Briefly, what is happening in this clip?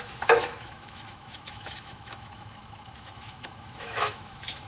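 Gloved hands working a brake pad wear sensor wire into its retaining clips: a handful of irregular sharp clicks and taps of cable and plastic clips, with rubbing and rustling in between.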